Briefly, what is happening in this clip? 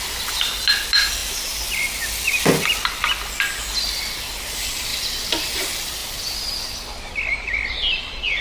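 Ground meat and shredded vegetables sizzling in a frying pan as a wooden spoon stirs them.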